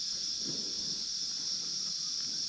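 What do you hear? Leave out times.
Steady, high-pitched drone of a cicada chorus in summer bushland.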